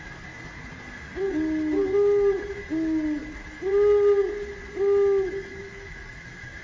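Zebra dove cooing: a run of soft, rounded coo notes from about a second in until about five and a half seconds in, alternating between a lower and a slightly higher pitch. A faint steady high hum runs underneath.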